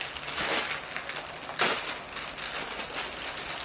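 Clear plastic packaging crinkling and rustling as a tote bag is pulled out of it, with louder crackles about one and a half seconds in and again near the end.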